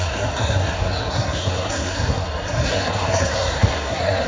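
A basketball bouncing during game play, with short high squeaks scattered through.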